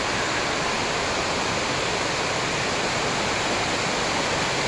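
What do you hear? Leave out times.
Steady, even hiss-like noise with no distinct shuttlecock hits, footsteps or voices standing out.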